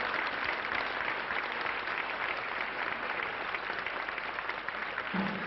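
Audience applauding; the clapping slowly dies down.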